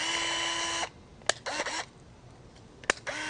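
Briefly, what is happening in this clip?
A small cordless power tool cutting limbs while pruning a tree.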